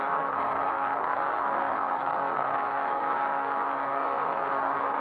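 Ultralight aircraft's engine and propeller running steadily in flight, heard on board as a constant drone with a held low hum, mixed with rushing air.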